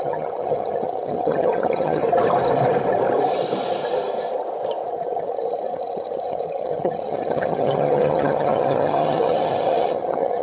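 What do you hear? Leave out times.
Scuba diver breathing through a regulator underwater.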